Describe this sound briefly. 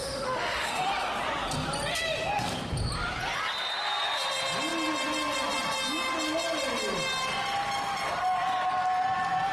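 Indoor volleyball rally.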